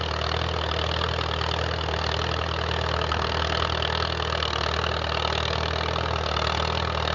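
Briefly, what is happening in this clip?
Vintage Allis-Chalmers tractor engine running steadily at low speed while pulling a trailed plough.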